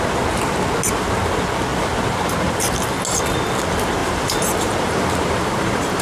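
A metal fork clinking and scraping against a ceramic plate while scooping up noodles: a handful of short, sharp clinks, the sharpest about halfway, over a steady background hiss.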